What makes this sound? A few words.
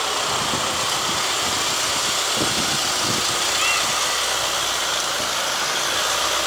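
cat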